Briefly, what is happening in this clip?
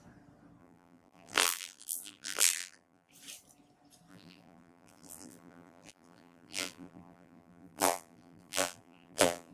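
Blue slime being pressed and kneaded by hand, giving off sharp, irregular pops and clicks as air trapped in it bursts, about eighteen in all, bunched in short runs.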